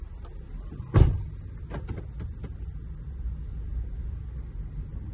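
Steady low engine and road rumble inside a pickup truck's cab as it rolls slowly, with one loud thump about a second in, then a few light clicks.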